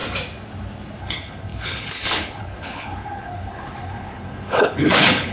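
Small metal motorcycle parts clinking and knocking as they are handled and set down: a few separate sharp clinks, the loudest about two seconds in with a brief metallic ring, and two more near the end.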